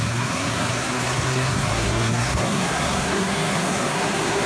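1946 Willys CJ2A's 134 cubic-inch L-head (flathead) four-cylinder engine running, its revs rising about halfway through and holding higher.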